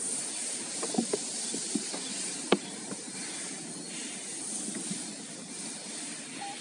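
Toyota C-HR's driver door being unlatched and opened and the driver getting in: a few light handle and latch clicks, then one sharp click about two and a half seconds in, over a steady hiss.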